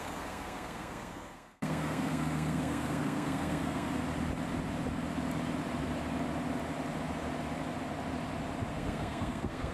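Diesel engines of a GWR Class 166 Turbo multiple unit running steadily at the platform, a low hum with two clear droning tones. It follows a cut about two seconds in.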